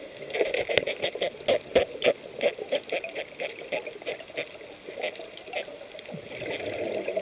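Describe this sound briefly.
Underwater breathing through a scuba regulator.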